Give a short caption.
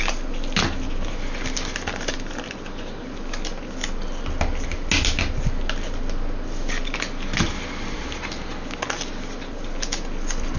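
Scattered clicks and rustles of trading cards and foil wrappers being handled.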